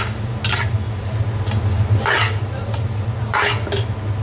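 Metal tongs scraping and clanking against the side of a large metal pot as stir-fried spaghetti is tossed. About five short strokes at uneven intervals, over a steady low hum.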